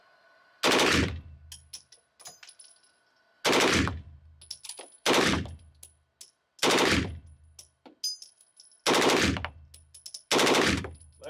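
An H&K MP5 submachine gun fired on full auto in six short bursts a second or two apart, each burst ringing out after it stops.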